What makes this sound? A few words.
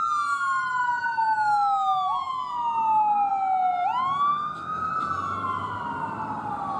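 siren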